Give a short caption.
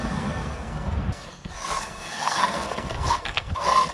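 Brushless electric motor and drivetrain of a 1/14-scale RC buggy whining as it speeds up and slows again and again around a grass track, swelling loudest several times as it passes near.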